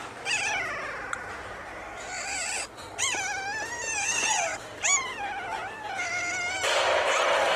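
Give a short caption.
Newborn puppies whimpering: a string of high, wavering cries that rise and fall, one after another.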